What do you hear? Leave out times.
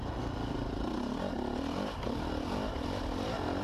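Motocross dirt bike engine heard close up on board, revving hard and dropping back again and again as the rider accelerates and shifts around the track.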